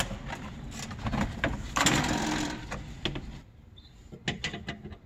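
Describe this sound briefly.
Scattered clicks, knocks and scrapes of a screwdriver and hands working on a 2005 Honda Civic's door: plastic trim and the metal lock rods inside the door shell.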